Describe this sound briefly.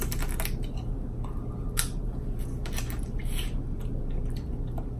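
Snow crab leg shells cracked and picked apart by hand, close to the microphone: irregular sharp clicks and crackles.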